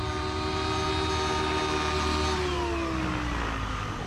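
OS 55 AG two-stroke glow engine and rotors of a nitro RC helicopter, running through a tuned pipe at a steady high speed, then falling in pitch from about two and a half seconds in as the throttle comes down and the helicopter sets down.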